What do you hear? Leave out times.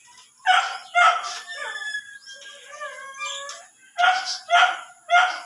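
A dog barking in two runs.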